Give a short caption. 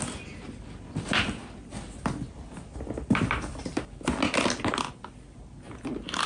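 Hands handling a large leather tote bag: rustling and scuffing of the leather as it is moved and opened, with a few sharp knocks.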